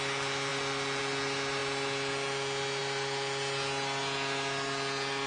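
Arena goal horn blowing one long, steady blast at a single pitch, signalling a home-team goal.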